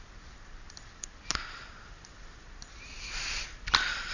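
Computer mouse clicking, about half a dozen separate sharp clicks spread unevenly, with a soft breathy hiss over the last second and a half.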